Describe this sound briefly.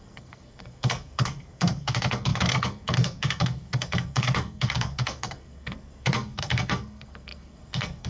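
Typing on a computer keyboard in fast runs of keystrokes.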